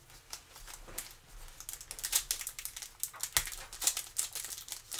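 Foil trading-card pack wrapper crinkling and crackling as gloved hands handle it and begin pulling it open, getting louder about two seconds in, with one short knock past the middle.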